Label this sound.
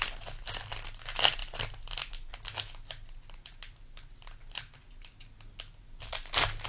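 foil wrapper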